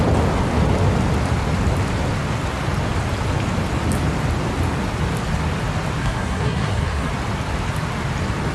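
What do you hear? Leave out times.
Heavy rain falling steadily.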